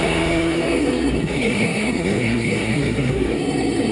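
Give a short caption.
Race car engine heard inside the cockpit, loud and steady, its pitch sinking and climbing as the car slows for corners and accelerates away.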